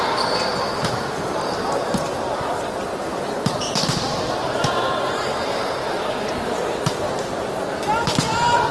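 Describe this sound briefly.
Indoor volleyball rally in a large arena: the ball struck again and again by hands in sharp slaps.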